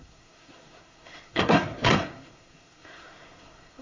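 Snowmobile A-arm being set down on a wooden workbench: two sharp clunks about half a second apart, a little before and just after the midpoint.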